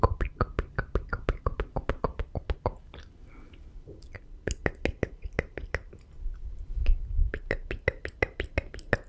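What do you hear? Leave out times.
Close-miked ASMR mouth sounds.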